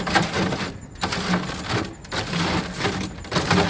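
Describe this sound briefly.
A metal three-tined hand cultivator rakes compost across a half-inch welded wire-mesh sifting screen. It makes a dense, irregular scraping and rattling of metal tines on wire and soil, broken by a couple of short pauses.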